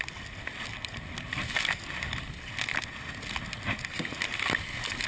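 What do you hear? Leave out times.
Choppy water splashing against a kayak's hull and deck as it is paddled through waves.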